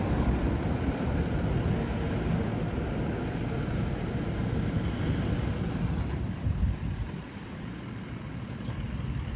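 Toyota off-road 4x4s (FJ Cruiser and Land Cruiser) driving slowly past one after another, a steady low engine and tyre rumble that dips briefly about three-quarters of the way through.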